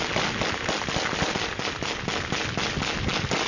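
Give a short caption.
Sustained automatic gunfire.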